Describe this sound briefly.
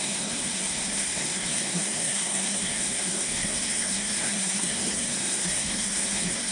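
Stream water rushing over rocks in small rapids: a steady, even hiss of flowing water.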